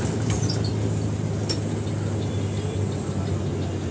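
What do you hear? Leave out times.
Steady engine and road noise of a moving bus.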